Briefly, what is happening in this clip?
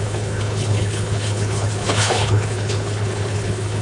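Chef's knife slicing through a sesame-crusted seared tuna loin on a wooden cutting board: soft crunches of the sesame crust and light taps of the blade on the board.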